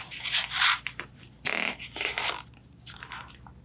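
Paper rustling and crinkling as the pages of a picture book are turned, in several short bursts.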